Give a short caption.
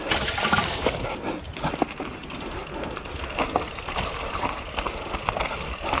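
Enduro mountain bike rolling down a dirt singletrack, its tyres crunching over soil, twigs and dry grass, with a constant clatter of small knocks and rattles from the bike.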